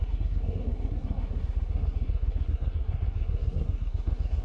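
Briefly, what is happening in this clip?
Yamaha V Star 1100's air-cooled V-twin engine running at idle or low speed with a rapid, even pulsing beat.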